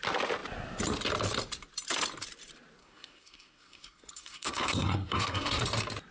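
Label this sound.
tractor engine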